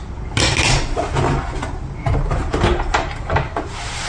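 Plastic retaining clips of an HP Pavilion 27 all-in-one's display panel popping loose as the panel is pried up from the back housing. There is one sharp click about half a second in, then several fainter clicks.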